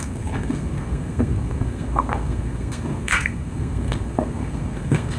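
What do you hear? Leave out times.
Close-miked chewing of soft, sticky Filipino rice cakes with the mouth closed.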